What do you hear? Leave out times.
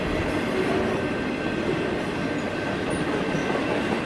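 Train running on rails.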